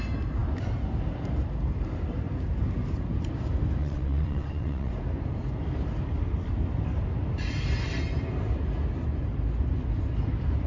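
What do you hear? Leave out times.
Double-stack intermodal freight train rolling across a steel girder bridge overhead: a steady low rumble of wheels and cars, with a few short high-pitched wheel squeals.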